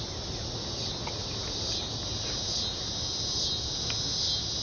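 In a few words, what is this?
insects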